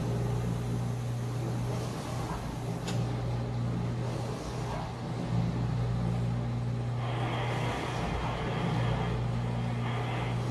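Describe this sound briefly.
A steady low hum runs throughout, with soft scraping from a butter knife spreading cheese filling along a lasagna noodle.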